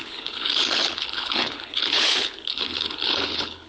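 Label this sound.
plastic packaging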